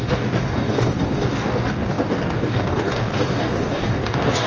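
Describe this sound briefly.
A moving train's steady running rumble, with a few sharp metallic clanks.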